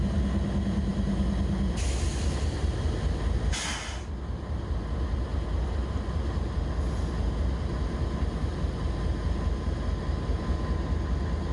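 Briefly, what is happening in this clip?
Norfolk Southern freight train rolling past with a steady heavy rumble.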